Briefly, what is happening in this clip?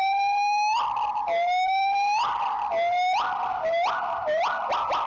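Gibbons calling: a series of loud whoops that each slide upward in pitch.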